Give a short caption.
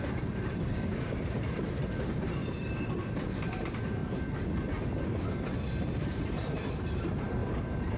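Loaded freight cars (tank cars and boxcars) rolling past: a steady rumble and clatter of steel wheels on rail. High-pitched wheel squeal comes and goes several times.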